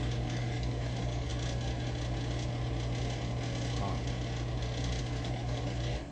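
An electric kitchen appliance motor running with a steady deep hum and a whir for about six seconds, then switched off abruptly near the end.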